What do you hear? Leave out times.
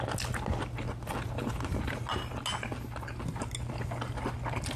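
Eating at the table: chopsticks and metal spoons clicking and scraping against bowls, dishes and a pan in many short, irregular clicks, with some chewing, over a faint steady low hum.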